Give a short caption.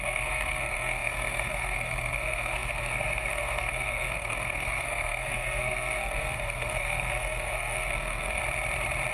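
Motorcycle riding along.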